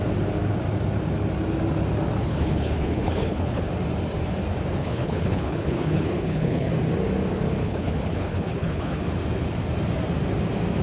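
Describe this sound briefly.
Busy city-street traffic passing close by: a continuous stream of small motor scooters and cars, with engine hum and tyre noise and no break.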